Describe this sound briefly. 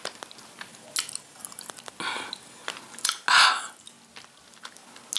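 Close-up biting and chewing of lumps of edible white clay (nzu, sold as "Nigerian cookies"), a dense run of sharp crunches and crackles.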